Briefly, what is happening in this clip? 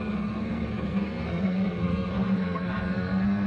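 Dune buggy engine running hard over rough ground, heard from on board.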